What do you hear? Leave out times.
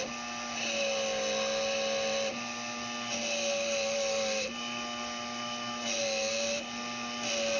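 An angle grinder spinning down after being switched off.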